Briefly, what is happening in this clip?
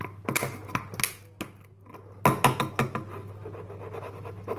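Close-up eating of a RITZ cracker sandwich: crunching and chewing.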